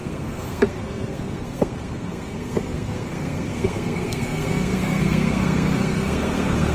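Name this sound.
knife chopping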